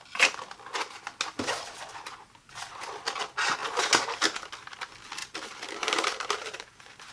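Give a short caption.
Hands handling cardboard and paper packaging: a box sliding out of its cardboard sleeve, a folded paper sleeve being opened, and a card manual handled, heard as spells of rustling and scraping broken by sharp taps and clicks.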